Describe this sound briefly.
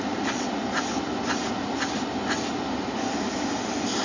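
Gravity-feed airbrush spraying out the last of the lacquer paint in its colour cup.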